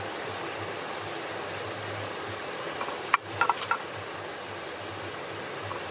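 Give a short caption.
Cleaver chopping vegetables on a wooden cutting board.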